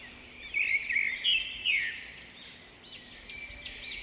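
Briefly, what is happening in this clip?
Small birds chirping and twittering in bursts of quick, high calls.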